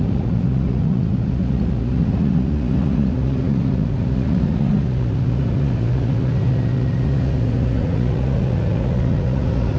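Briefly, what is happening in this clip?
Engine and propeller of a small single-engine jump plane running loud and steady, heard inside the cabin with wind noise, during the takeoff and climb-out.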